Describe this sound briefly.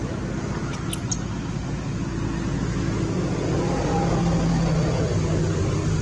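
A motor vehicle's engine running nearby.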